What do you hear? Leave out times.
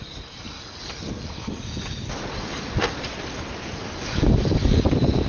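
Large grinding wheel turning with a low rumble while the curved steel blade of an old bread cutter is pressed against it and ground, with a scraping hiss over the rumble.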